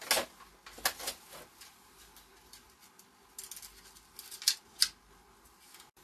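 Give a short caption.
Irregular clicks, clinks and knocks of small aluminium and copper heatsinks and clear acrylic parts being handled and set down on a wooden workbench.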